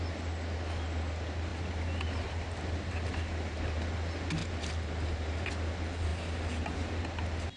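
Steady outdoor background noise with a low hum, faint bird chirps and a few sharp clicks; the sound drops off suddenly near the end.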